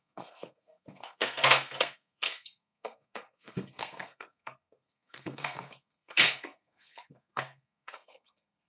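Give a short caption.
A sealed 2011-12 Panini Dominion hockey card box being unwrapped and opened by hand: irregular crinkling of plastic wrap with scrapes and knocks of the box and its lid.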